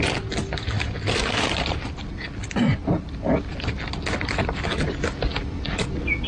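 Vinyl advertising sticker being peeled off a car door's paint: irregular crackling and rustling as the adhesive film pulls away and the loose sheet is bunched in the hand. A soft thump about two and a half seconds in.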